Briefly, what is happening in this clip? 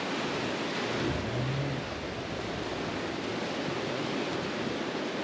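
Steady rushing of fast mountain-river water over rocks, an even loud noise with no letup.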